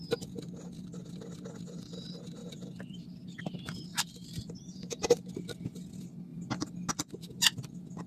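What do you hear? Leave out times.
Electric drill fitted with a small disc bit, running in three short bursts with a steady whine against the top of an aluminium soda can. Light clicks and taps from handling the cans come between the bursts.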